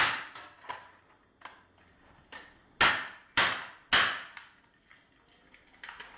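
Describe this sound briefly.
Hammer blows smashing a plastic ADSL modem on a hard floor.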